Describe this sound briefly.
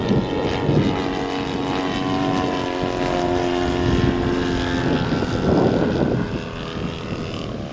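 Radio-controlled MXS aerobatic plane's motor and propeller running in flight. The pitch rises and falls with throttle changes and passes, with steadier stretches between.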